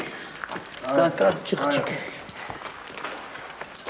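A man speaking in a couple of short phrases, with quieter background noise and faint scuffs in the pauses.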